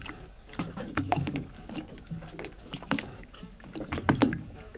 Polymer wharf at Hwapo Maeul 화포 마을 부두
...Lunar New Year...mid-winter night...remarkably quiet Korea
25 January 2020, 23:00